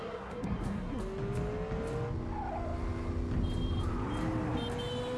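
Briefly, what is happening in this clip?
Car engines revving hard at speed, their pitch climbing and dropping through gear changes, with tyres squealing.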